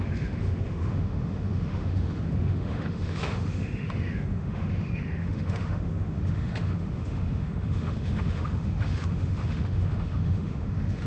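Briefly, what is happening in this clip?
Small ripples lapping and splashing at the edge of a calm sea on a sandy shore, over a steady low rumble.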